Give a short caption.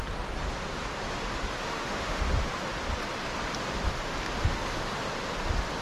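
North Sea surf breaking and washing up a sandy beach, a steady rushing hiss, with wind buffeting the microphone in irregular low gusts.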